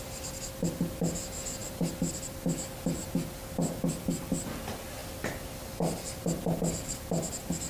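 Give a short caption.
Marker writing on a whiteboard: an irregular run of short taps and strokes as letters are formed, with a faint high squeak of the marker tip on the board.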